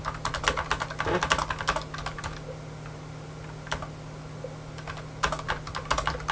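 Typing on a computer keyboard: quick runs of key clicks, a pause of about three seconds broken by a single keystroke, then another run of typing near the end. A faint steady low hum lies underneath.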